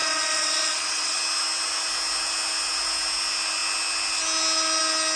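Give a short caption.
Vitals Master EU2035JMcs rotary engraver running with a steady high-pitched whine as its fine bit engraves letters into a laminated wooden board, the pitch wavering slightly now and then.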